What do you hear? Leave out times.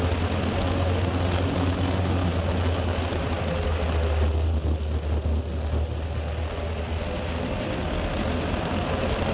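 Steady low rumble of a vehicle's engine and road noise while driving downhill, with no break.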